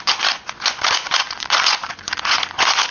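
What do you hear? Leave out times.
Plastic twisty puzzle, a fused Rubik's-type cube built from two DIY 3x3 cubes, being turned fast by hand: rapid runs of clicking and clacking as the layers turn, in bursts with short pauses between.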